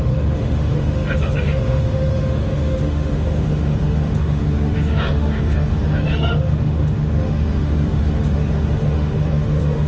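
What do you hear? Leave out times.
Passenger ferry's engine droning steadily with a low hum, with short bursts of voices over it now and then.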